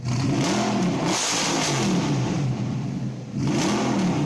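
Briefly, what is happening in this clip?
Audi R8's 4.2-litre V8 through an aftermarket QuickSilver exhaust, loud.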